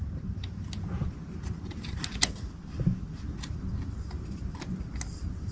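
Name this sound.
nuts and bolts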